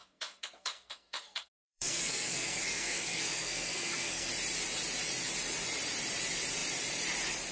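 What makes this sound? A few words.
hiss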